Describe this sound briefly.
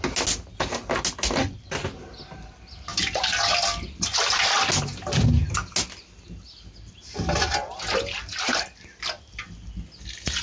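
Water splashing and dripping as boiled noodles drain in a metal colander, with irregular clinks and knocks of metal pots being handled.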